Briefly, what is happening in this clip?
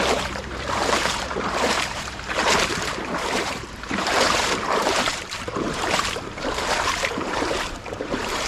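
Legs wading through shallow seawater.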